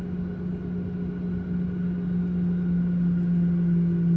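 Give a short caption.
Boeing 737-800's CFM56 engines at taxi power, heard from inside the cabin over the wing: a steady low hum.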